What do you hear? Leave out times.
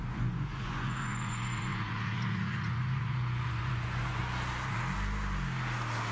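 Abarth 595's 1.4-litre turbocharged four-cylinder engine heard from inside the cabin as the car drives off and picks up speed. The engine note climbs and drops back several times through the gear changes.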